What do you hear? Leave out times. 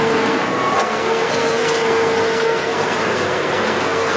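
Heavy demolition excavators working: diesel engines and hydraulics running under load with a steady whine that comes and goes, over a constant rumbling clatter of breaking concrete.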